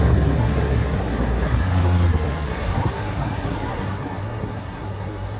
Impasse Guidotti, Nice, France - morning traffic & birds
The morning traffic and birds. The speech and thuds you can hear come from men setting up the vegetable stall across the road.
11 May, 08:07